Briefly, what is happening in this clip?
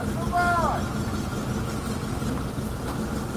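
Slow-moving vans and cars running along a wet street, engines humming over tyre noise.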